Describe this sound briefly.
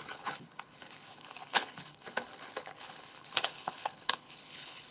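Shrink wrap crackling and tearing and the cardboard of a 2010-11 Panini Luxury Suite hockey card box being handled and its lid opened: scattered crinkles, rustles and clicks.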